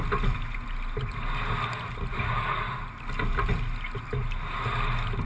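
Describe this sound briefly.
Single racing scull being rowed at a steady-state pace of about 17–18 strokes a minute.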